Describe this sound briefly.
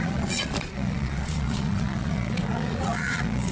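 A heavy knife strikes a wooden log chopping block in sharp knocks at irregular intervals as a red snapper is cut up. Crows caw repeatedly over a steady low background hum.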